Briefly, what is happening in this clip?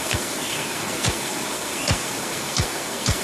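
Ruffed grouse cock drumming with his wings.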